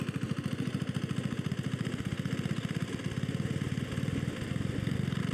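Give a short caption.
Power tiller's single-cylinder diesel engine running under load as it pulls a plough through tight soil, a rapid, even knock.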